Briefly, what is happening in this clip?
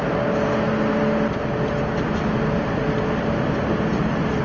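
Steady machinery hum in a train maintenance depot.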